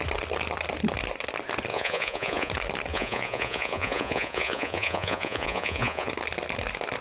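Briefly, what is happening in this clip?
Steel cocktail shaker tins shaken hard with a large rock of ice and a whiskey sour inside: a fast, continuous rattle and knock of ice against metal, with a bright ring from the tins.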